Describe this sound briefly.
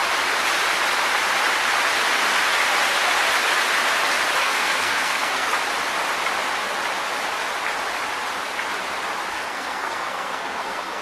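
Wind rustling through tree leaves.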